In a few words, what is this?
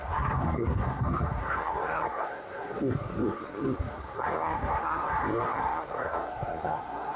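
wind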